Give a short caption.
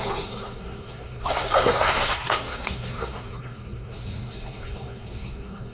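Steady high-pitched chirring of insects.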